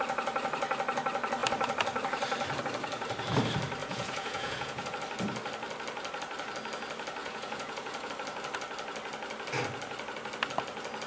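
Small DMF hot-air (Stirling) engine, water-cooled and heated by a three-wick alcohol burner, running with a rapid, even mechanical ticking from its moving parts.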